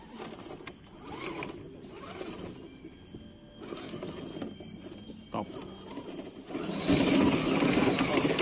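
RC scale crawler's electric motor and geared drivetrain running as it crawls over tree roots and dry leaves, tyres scrabbling on the litter. About three-quarters of the way through the sound gets much louder and rougher as the truck works its way over a root.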